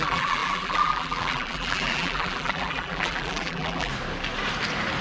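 Ice hockey play on an indoor rink: a steady rush of skates on the ice over the arena's background rumble, with short sharp clacks of sticks and puck from about two and a half seconds in as players battle at the net.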